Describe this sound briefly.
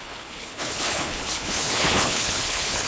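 Red Funke Rauchspur Geschwader winged smoke-trail firework burning with a rushing hiss.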